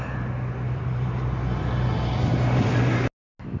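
Street traffic: a steady low engine hum with a rushing noise that swells in the middle as a motor vehicle passes. The sound cuts out briefly near the end.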